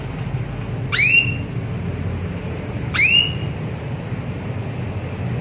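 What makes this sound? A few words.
canary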